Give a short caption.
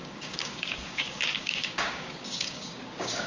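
Dry straw and dried sweet wormwood (개똥쑥) being dropped and stirred by hand in a plastic bucket: scattered crackling and rustling.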